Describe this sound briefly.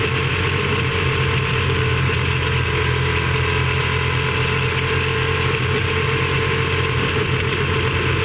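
Quarter midget race car's small engine running steadily at racing speed through the laps, heard close up from on board the car; its pitch wavers only slightly, with no big revs or drops.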